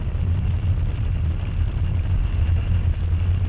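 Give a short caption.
Car driving at steady speed, heard from inside the cabin: a continuous low engine and road rumble.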